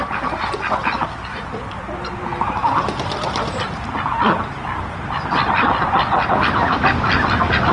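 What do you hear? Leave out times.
Chickens and ducks calling in rapid runs of short, repeated notes.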